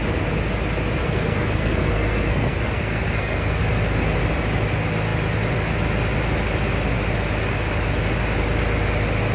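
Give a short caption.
Steady low drone of a sand dredger's engine and pump, with a jet of sand-and-water slurry gushing from the discharge pipe and splashing into the barge's hold.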